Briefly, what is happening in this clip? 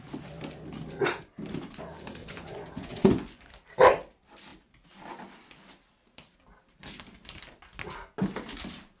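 A Rottweiler barking in short, single barks, about seven at irregular gaps. Between the barks there is quieter rustling and scraping of the cardboard box it is pawing at.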